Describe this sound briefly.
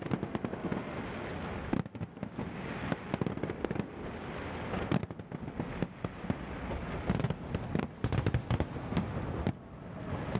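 Fireworks display going off: a dense, irregular run of shell bursts and bangs over a constant crackling.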